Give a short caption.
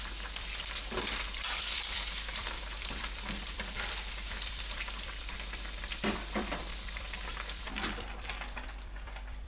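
Diced bacon sizzling in a hot oiled nonstick frying pan.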